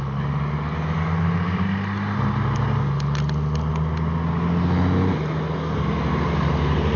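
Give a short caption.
Diesel semi-truck engines at full throttle on a drag-strip launch, their pitch climbing and dropping back at each upshift.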